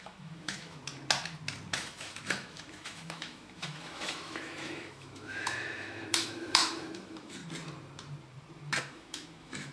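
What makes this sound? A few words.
utility knife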